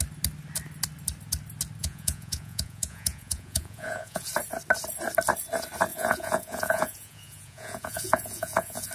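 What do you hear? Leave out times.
Ginger being crushed on a shil-nora grinding stone.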